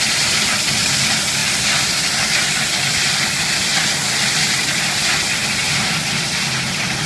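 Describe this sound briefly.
Diamond wire stone saw running steadily through granite: a continuous hiss over a low hum.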